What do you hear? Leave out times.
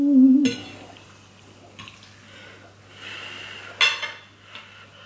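Fork and spoon clinking and scraping against a plate while twirling spaghetti.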